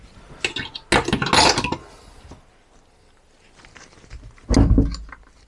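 Knocks and clinks of a Stromberg 175CD carburettor and a wrench being handled on a wooden workbench while a fitting is worked loose. A cluster of sharp knocks comes around one to one and a half seconds in, and a heavier thump about four and a half seconds in.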